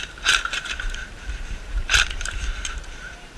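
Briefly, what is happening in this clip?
Airsoft guns firing.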